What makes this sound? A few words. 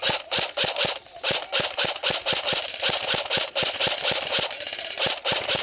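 clicking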